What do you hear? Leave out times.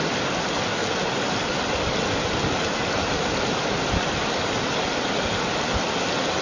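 Shallow river rapids rushing steadily over rocks.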